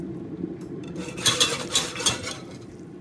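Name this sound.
whisk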